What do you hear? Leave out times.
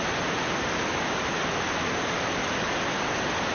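Steady, even rush of wind over a camera mounted outside on the wing of a Cessna 205 in flight, with the engine and propeller drone faintly beneath it.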